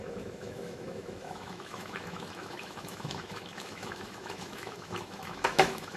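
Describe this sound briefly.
Mutton curry bubbling under a glass lid.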